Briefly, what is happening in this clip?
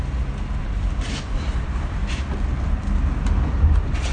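Wash mitts scrubbing a foam-covered car body, with a few short swishing wipes over a steady low rumble.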